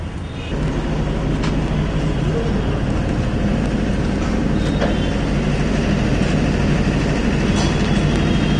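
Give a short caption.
An engine running steadily.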